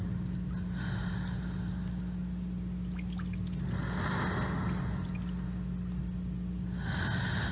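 Three audible breaths, roughly three seconds apart, over a steady low electrical hum.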